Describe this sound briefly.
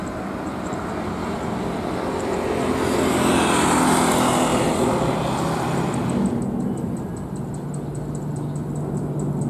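Jet airliner engines running on the airfield.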